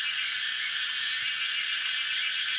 Birds singing and Cicada sounds, Faced woods
Zoom H2n MS+XY